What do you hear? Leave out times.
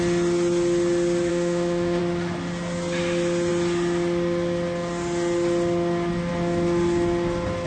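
Hydraulic scrap metal baler working under load: the pump and motor give a steady hum while the ram pushes through the press box.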